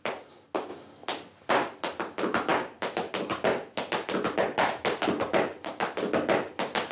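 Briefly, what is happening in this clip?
Afro-Peruvian zapateo from Chincha: hard-soled shoes striking and scraping the floor in fast, rhythmic footwork, with cajón beats alongside. A few single taps open it.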